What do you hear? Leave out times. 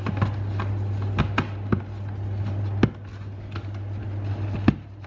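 Plastic clicks and knocks as the detachable chin bar of a Bell Super DH helmet is handled and pushed onto its side mounts and rear clip, over a steady low hum.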